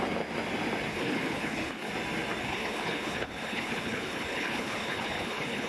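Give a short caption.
Countertop blender starting up and running at high speed, chopping frozen banana chunks, pineapple and spinach into a smoothie.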